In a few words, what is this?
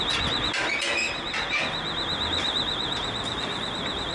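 level crossing alarm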